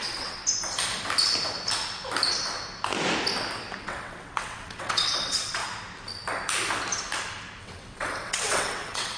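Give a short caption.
Table tennis rally.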